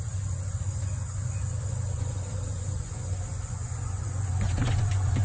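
Insects trilling steadily at one high pitch over a low, even hum, both starting a moment in.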